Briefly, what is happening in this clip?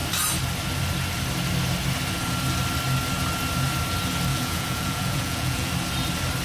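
A steady low mechanical hum with a thin steady whine over the soft sizzle of spice paste frying in oil in a steel kadai. A few clinks and scrapes of a metal spatula against the pan come now and then.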